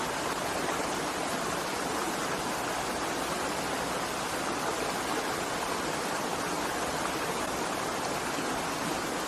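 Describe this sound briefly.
A small waterfall splashing into a rocky stream, with the stream rushing over the rocks: steady, unbroken water noise with no change in level.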